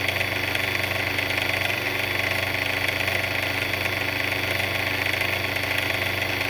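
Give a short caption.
A big yellow mixer's motor running steadily at an even speed, with no change in pitch or level.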